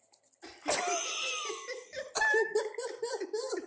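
A sudden sharp cough-like vocal outburst about a second in, followed by laughter in short, rapid bursts.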